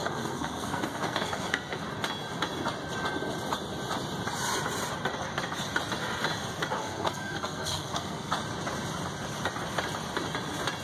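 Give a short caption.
Freight cars (covered hoppers and boxcars) rolling past at close range. Their steel wheels make a steady rumble on the rail with continuous dense clatter and clicking.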